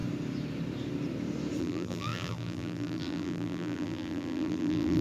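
Chow chow dog snoring in its sleep: a low, steady snore that grows stronger in the second half.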